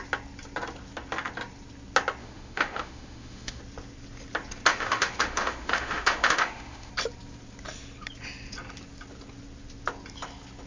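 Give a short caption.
Hamster scrambling in a wire cage and wheel.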